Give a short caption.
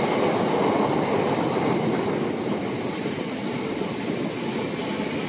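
Class 66 diesel-electric locomotive with its EMD two-stroke V12 engine passing close by. A long train of bogie hopper wagons follows it, rolling past steadily.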